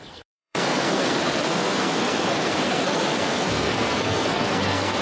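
Waterfall of a mountain stream pouring down a narrow rocky gorge: a loud, steady rush of water. It cuts in suddenly just under a second in, after a brief moment of silence.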